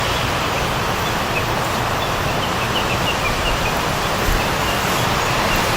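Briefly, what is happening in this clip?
Steady rush of a river flowing over rocks, with a few faint bird chirps.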